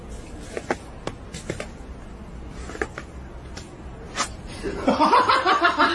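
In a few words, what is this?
laughter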